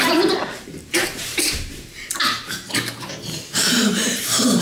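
A man's short wordless vocal sounds, grunts and hums, with a few short sharp mouth or breath noises between them.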